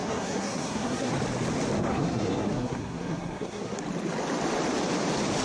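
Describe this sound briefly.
Ocean waves washing against jetty rocks.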